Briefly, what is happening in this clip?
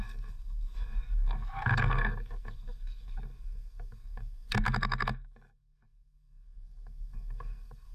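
Rumbling wind and handling noise on a wearable camera's microphone as a paintball player moves through dry grass and brush, with scattered knocks and two sharp cracks.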